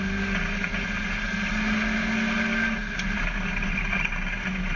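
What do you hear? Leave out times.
Ministock race car engine running hard, heard from inside the cockpit.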